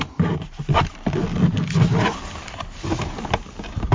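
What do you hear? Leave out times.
Hard plastic under-dash footwell panel of a Mercedes-Benz SLK (R172) being worked loose and handled: irregular scraping, rubbing and clicking of plastic, with dull knocks and rumbles close to the microphone.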